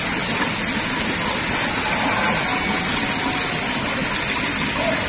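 Steady rush of running water pouring into a fish pond, with no breaks or changes.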